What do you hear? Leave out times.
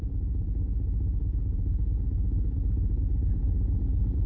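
Loud, low, rumbling noise drone with a gritty, crackling texture.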